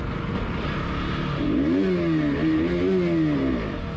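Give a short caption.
KTM RC motorcycle engine running as the bike is ridden along a street.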